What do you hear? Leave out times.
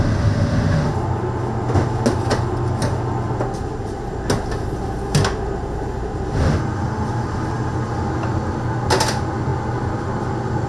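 Restaurant kitchen ambience: a steady mechanical hum and rumble.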